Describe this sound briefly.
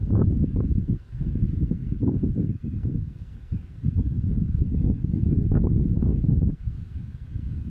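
Strong sea wind buffeting the microphone in gusts, a low rumbling roar that swells and eases, with leaves rustling in the trees.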